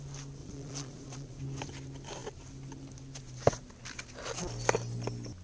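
Stones knocking and scraping against each other as rocks are set in place to form a fire-pit ring. One sharp clack comes about three and a half seconds in, followed by a short run of knocks a second later.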